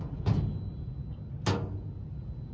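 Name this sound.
compartment lid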